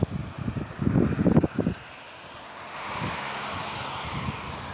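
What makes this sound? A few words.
car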